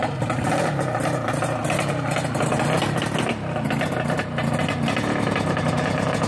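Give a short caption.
Yamaha Banshee ATV's twin-cylinder two-stroke engine being ridden hard, revving up and falling back again and again.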